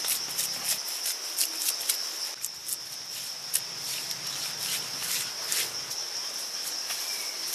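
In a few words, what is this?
insects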